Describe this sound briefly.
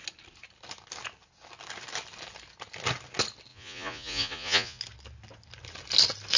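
Resin keychain pendants with metal key rings clinking and jingling as they are handled: many small irregular clicks, some with a light metallic ring.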